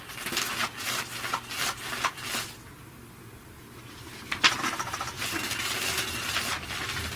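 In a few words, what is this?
cat toy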